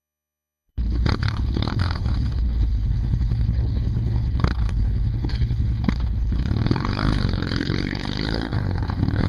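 Harley-Davidson touring bike's V-twin engine through SuperTrapp True Dual head pipes without catalyst and Kerker Stout 4-inch slip-on mufflers. It cuts in suddenly about a second in and runs steadily at idle. It then revs up and down as the bike pulls away, about six and a half seconds in.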